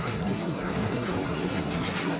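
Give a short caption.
Large-scale radio-controlled model Yak-52 in flight, its engine and propeller running steadily.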